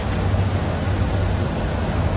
Sound effects > Objects / House appliances
Car Lock Key Door Open And Close (Opel Mokka) (2024) (Disarm) (Alarm) [Beep 2 Times)
Recorded with an iPad Pro 2021, And made With Audacity. Car Lock Key Door Open And Close with Alarm Using Opel Mokka
alarm, automobile, car, carkey, cars, close, door, drive, engine, field-recording, lock, motor, opel, opelmokka, sensor, start, vehicle